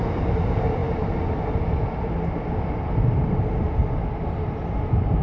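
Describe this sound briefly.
Electric commuter train passing on the tracks beside the path.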